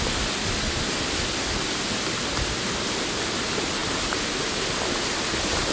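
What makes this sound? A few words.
stream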